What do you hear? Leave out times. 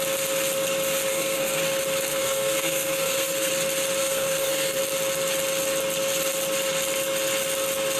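Stick-welding arc of a 2.5 mm Esab OK 48.00 (7018) electrode burning on an open root pass: a steady loud crackling hiss.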